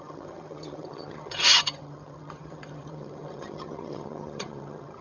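A short, loud hiss a little under one and a half seconds in, with faint rubbing and a few light clicks around it, as caulk is run and smoothed along wooden window trim.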